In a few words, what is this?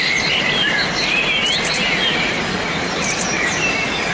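bird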